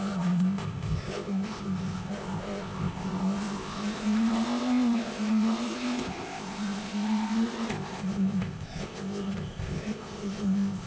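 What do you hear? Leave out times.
Citroën C2 R2 Max rally car's 1.6-litre naturally aspirated four-cylinder engine at racing load, heard from inside the cabin. Its pitch keeps rising and falling as it accelerates, lifts off and shifts through the sequential gearbox, with several short dips in the revs.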